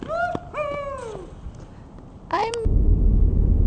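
A sharp knock, then a high call that rises and quickly falls in pitch, followed by a shorter one about two and a half seconds in. Near the end, steady low road rumble inside a moving car takes over.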